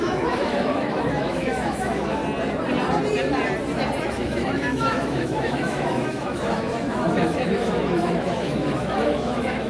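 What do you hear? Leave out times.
Indistinct chatter of many people talking at once, overlapping voices with no single speaker standing out.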